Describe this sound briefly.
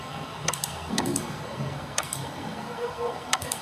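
Computer mouse clicking.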